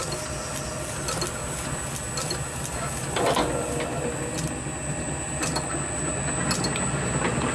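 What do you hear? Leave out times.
Small metalworking lathe running with a steady hum and a constant high whine, its tool taking light facing cuts on a brass flywheel, with frequent small ticks and two short scrapes. The brass is being faced a fraction at a time to set the crankshaft's end float.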